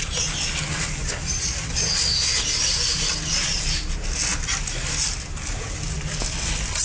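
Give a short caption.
Kittens' claws scratching and pattering on the floor and sides of a cardboard box as they crawl about, a string of irregular light scrapes and taps.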